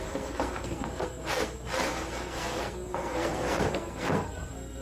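Cardboard box being opened and handled: cardboard scraping and rustling with light clicks, and two sharper knocks about four seconds in.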